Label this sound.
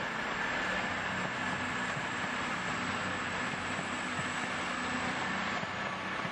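diesel train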